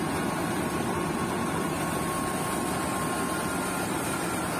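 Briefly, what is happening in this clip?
Tractor-driven threshing machine running steadily as dry mustard stalks are fed in by hand. The tractor engine and the beating drum make a dense, continuous din, with a steady high whine from the spinning machinery over it.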